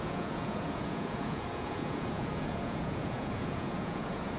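Whitewater rapids rushing steadily over rock ledges in a loud, even roar of water.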